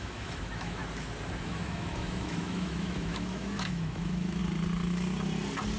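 A motor vehicle engine humming, growing louder over the last few seconds, with several short metallic clicks of hands and tools at a motorcycle's front wheel.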